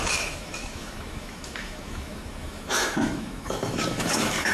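Mostly quiet room tone inside a rock tunnel, broken by a few brief soft scuffs and rustles at the start, about three seconds in, and near the end.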